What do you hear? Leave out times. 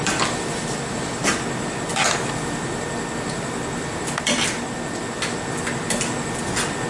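A spoon clinking and scraping against a frying pan as a thick ground-coconut gravy is stirred, in separate sharp knocks.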